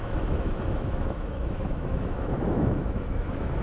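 Wind buffeting the microphone over the steady running of a Yamaha WR155R's single-cylinder engine, ridden along at road speed.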